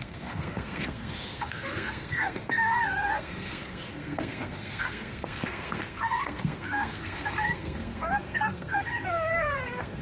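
Puppies whining and whimpering: a string of short, high cries that slide up and down in pitch, with several overlapping near the end.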